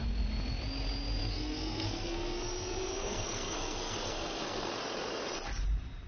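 Jet engine spooling up: a rising whine over a steady rush, dying away near the end.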